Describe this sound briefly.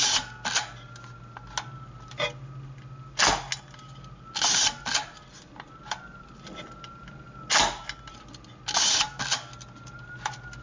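Kiev 6C medium-format SLR camera being worked by hand.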